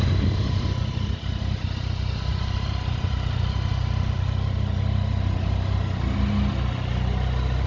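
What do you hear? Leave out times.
2018 Yamaha MT-09's 847 cc inline three-cylinder engine idling steadily.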